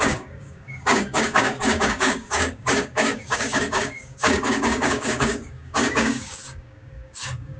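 Electric arc welder tack-welding steel wire rods: a series of short crackling bursts of the arc, each a second or less, busiest from about one to six and a half seconds in.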